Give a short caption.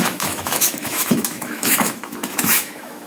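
A hairless cat scrambling and pouncing on a carpet after a cord toy.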